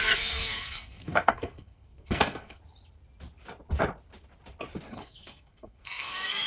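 Dremel rotary tool with a small wire brush buffing rust and scale off an old iron key. It winds down about half a second in, and a few short scrapes and knocks follow. Near the end it starts up again with a rising whine.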